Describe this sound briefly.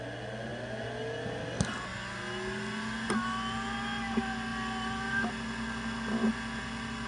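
CMI 6426S hard disk drive spinning up.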